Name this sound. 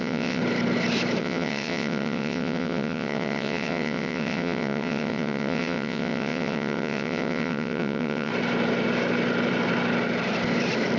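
engine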